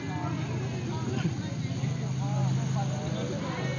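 Distant voices of players calling out across an open football pitch, with a steady low hum underneath that grows a little stronger in the second half.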